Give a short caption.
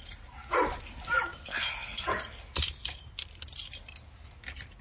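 Clicks, knocks and light rattles from the glovebox trunk-release button and its surroundings in a 1986 Chevy Caprice as the pop-trunk release is tried, over a low steady rumble.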